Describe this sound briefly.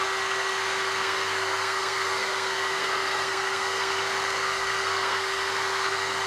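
Electric hand drill running steadily, spinning a car alternator through a drive belt, a constant whir with a steady whine.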